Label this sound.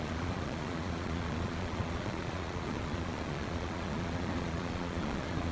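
floodwater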